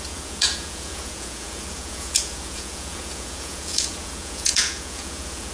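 Chef's knife blade striking an avocado pit with a sharp click about half a second in, then a few smaller clicks as the blade lodged in the pit is twisted to work the pit free, ending in a quick double click.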